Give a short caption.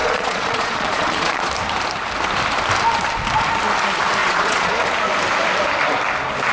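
Hockey crowd clapping, with many overlapping voices and short sharp claps throughout.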